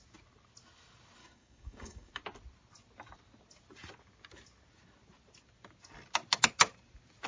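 Scattered light clicks and knocks of plastic and metal engine-bay parts being handled as a wiring harness, lines and small bolts are refitted by hand. A quick run of four or five sharp, louder clicks comes near the end.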